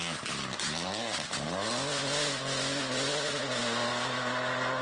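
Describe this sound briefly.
Opel Corsa rally car's engine revving hard, its pitch swooping up and down quickly as the car slides through a corner.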